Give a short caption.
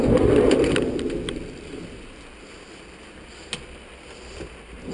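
Rumbling handling and movement noise, with scattered light clicks and knocks as parts are moved about.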